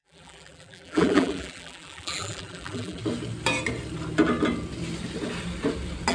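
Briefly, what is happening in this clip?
Ground red chili sambal sizzling loudly in hot oil in a metal wok while a metal spatula scrapes and stirs it in repeated strokes.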